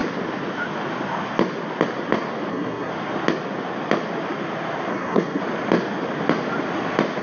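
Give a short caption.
Aerial fireworks shells bursting in the distance: about twenty sharp bangs at irregular intervals, some in quick pairs, over a steady background noise.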